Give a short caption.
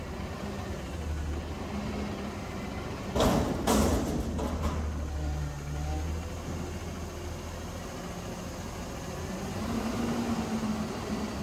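Peterbilt front-loader garbage truck emptying a dumpster: the engine runs steadily and revs with a whine as the hydraulic arms lift the bin over the cab and lower it again. Several metal clangs and bangs as the bin is dumped.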